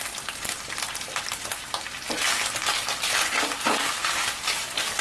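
Grated coconut with nigella seeds and slit green chillies sizzling in hot mustard oil in a non-stick wok, stirred around with a spatula. A steady hiss with many small crackles.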